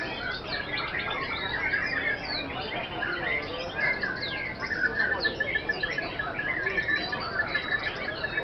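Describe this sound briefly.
Many caged songbirds singing at once: a dense, overlapping chorus of chirps, trills and whistles that never stops.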